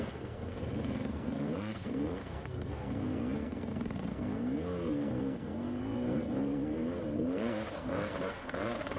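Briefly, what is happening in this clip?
Off-road dirt bike engine heard close up.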